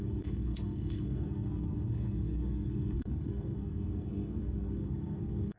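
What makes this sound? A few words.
background hum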